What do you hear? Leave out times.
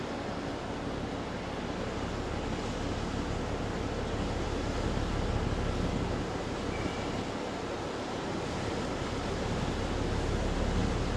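Wind blowing across the microphone over a steady wash of harbour water.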